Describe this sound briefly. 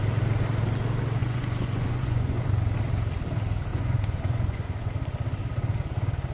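Motorcycle engine running while riding on a wet road, with hiss from the tyres on the wet surface.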